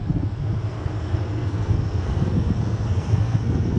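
Wind buffeting the microphone: a gusty, uneven low rumble over a steady low hum.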